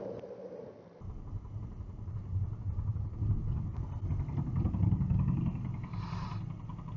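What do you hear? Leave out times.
Car driving noise heard inside the cabin from dashcam recordings: a steady low rumble of engine and tyres that changes abruptly several times from one clip to the next.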